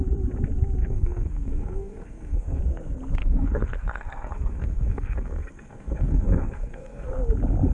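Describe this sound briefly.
Muffled underwater sound picked up by a camera submerged among a school of sardines: a heavy low rumble of water moving against the camera, with a faint wavering tone and scattered small clicks.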